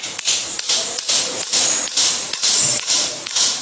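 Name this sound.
hammer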